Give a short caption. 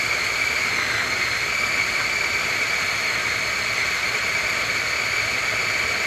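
Small electric food chopper running continuously with a steady high-pitched motor whine, chopping onion, celery, garlic and bell pepper.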